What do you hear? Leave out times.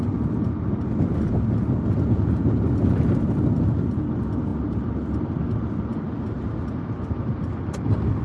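Steady rumble of a moving car heard from inside the cabin: tyres rolling on the pavement with the engine running.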